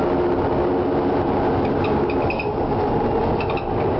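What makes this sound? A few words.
bus engine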